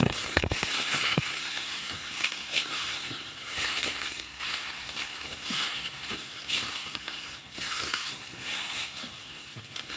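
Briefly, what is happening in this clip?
Vegetables sizzling in a stainless steel wok with a steady hiss.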